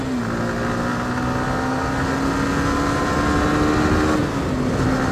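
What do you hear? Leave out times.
Yamaha R15 motorcycle accelerating hard through the gears.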